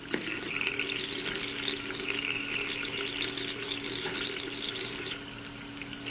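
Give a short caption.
Bathroom tap running a thin stream into a sink and splashing off a cat's head and fur under the spout.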